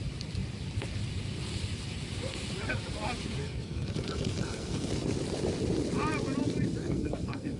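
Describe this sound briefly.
Thermite burning a short way off: a hiss with scattered sharp crackles and pops as it throws sparks.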